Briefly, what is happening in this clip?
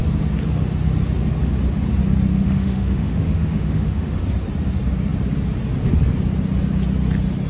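Steady low rumble and hum of a running engine.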